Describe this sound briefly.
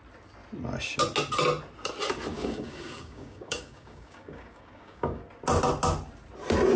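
Serving spoon scraping and clanking against the inside of a cooking pot as the cooked biryani rice is stirred and mixed, in short rough bursts with sharp knocks.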